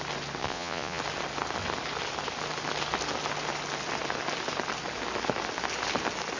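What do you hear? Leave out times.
Steady rain falling on a wet street, a dense patter of many small drop impacts.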